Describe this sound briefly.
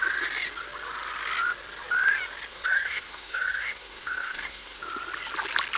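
Dusk ambience at a bush waterhole.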